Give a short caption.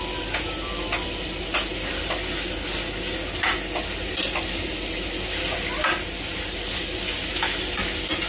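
Cubed raw pork sizzling as it fries in a hot frying pan.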